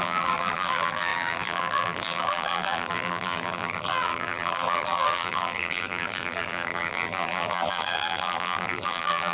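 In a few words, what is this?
goose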